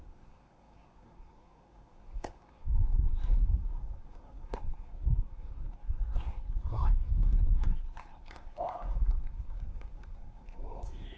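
Tennis rally on a grass court: a serve and a series of sharp racket hits on the ball, a second or so apart, over a low rumble. A voice calls out near the end as the point ends.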